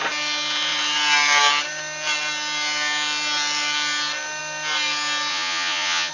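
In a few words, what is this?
jointer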